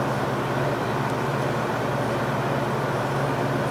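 A motor running steadily: an even low hum under a constant whirring noise.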